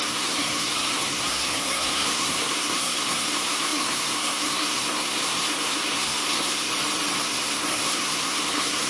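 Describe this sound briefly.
Band sawmill running steadily, its motor and spinning band blade making a constant mechanical hum and hiss.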